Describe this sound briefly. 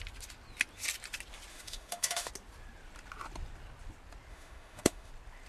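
Objects being handled at close range: a run of irregular clicks, taps and clatters.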